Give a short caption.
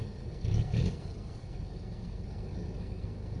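A steady low engine hum.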